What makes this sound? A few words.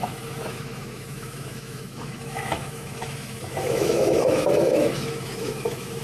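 knife chopping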